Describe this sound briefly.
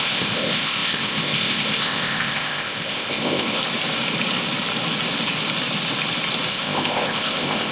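Heavy rain falling steadily: an even, unbroken hiss of countless drops.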